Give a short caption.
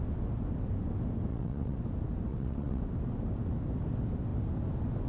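Steady in-flight cabin drone of a Diamond DA62, its twin diesel engines and airflow running at a constant cruise setting during a gentle formation turn. The sound is a low, even drone, unchanging throughout.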